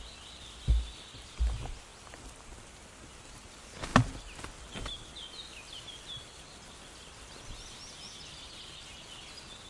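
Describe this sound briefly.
Steady rain hiss over a wild nest, with repeated high, chattering bird calls in short bursts throughout. A few sharp low thumps stand out above everything else.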